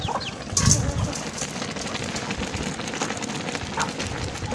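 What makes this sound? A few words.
chicken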